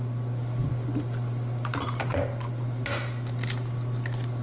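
Eggs being cracked into a mixing bowl: several sharp clicks and taps of eggshell against the bowl rim, the loudest about halfway through, over a steady low hum.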